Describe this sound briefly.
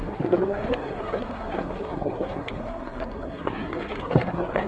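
Muffled underwater water ambience: a steady wash of moving water with scattered faint clicks and bubbling.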